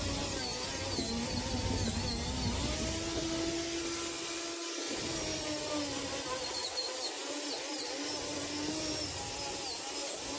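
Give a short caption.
Electric angle grinder with an abrasive attachment running continuously against the rusty steel frame of an old trolley, stripping off rust and grime. It makes a loud, steady, hissing rasp, and the motor's pitch wavers as the tool is pressed into the metal and eased off.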